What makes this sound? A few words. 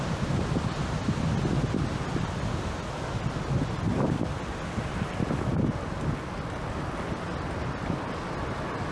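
wind noise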